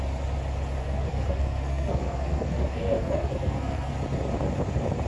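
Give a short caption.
Fire truck's diesel engine running steadily, a low, even hum that holds one pitch.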